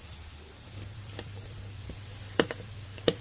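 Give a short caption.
Precision screwdriver fitting a small screw into a laptop screen's hinge bracket.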